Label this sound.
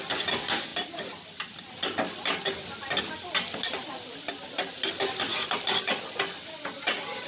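spatula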